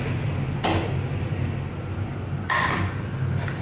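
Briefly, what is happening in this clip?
Metal kitchenware being handled: about half a dozen sharp clinks and knocks of a spoon, steel lunch-box bowls and an aluminium pressure cooker.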